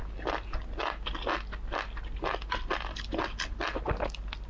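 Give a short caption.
Close-miked chewing of enoki mushrooms in chili oil.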